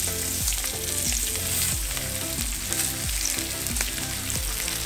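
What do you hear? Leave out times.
Floured pompano, glass nose and whiting fillets frying in hot oil in a steel pan: a steady sizzle as more fillets are laid in.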